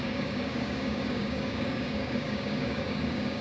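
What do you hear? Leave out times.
Steady low rumble and hum inside a Finnish Intercity passenger coach moving slowly along the track, with a constant droning hum over the rumble.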